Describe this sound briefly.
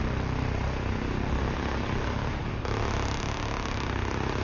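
Racing dirt-bike engines running continuously, heard from trackside, with pitch rising and falling as the bikes rev through the course.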